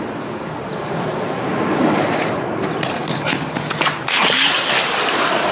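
Skateboard rolling down the asphalt street toward the phone, its rolling noise building, then a quick run of sharp clacks ending in a loud smack about three and a half seconds in.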